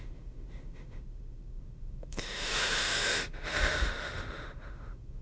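A person's breathing: a faint breath near the start, then a long breath in about two and a half seconds in, let out again in a sigh.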